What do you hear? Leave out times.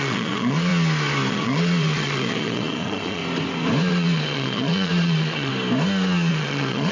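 Yamaha Wave Raider 700's two-stroke 700 cc twin engine idling steadily.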